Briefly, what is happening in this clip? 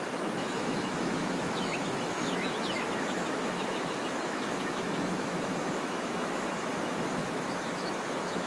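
Outdoor ambience.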